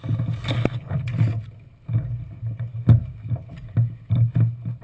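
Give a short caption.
Knocks, thumps and rattles from crew and gear moving about in a small wooden-floored sailing dinghy, picked up through the hull with a low rumble.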